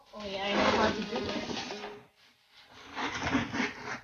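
A woman's voice making low sounds without clear words, over the scraping and rustling of a cardboard box being opened and handled. It starts about a quarter second in and breaks off briefly past the middle before going on.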